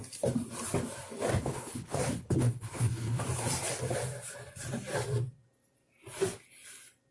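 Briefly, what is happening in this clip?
Cardboard rubbing, scraping and knocking as a smaller box is worked out of a larger shipping box.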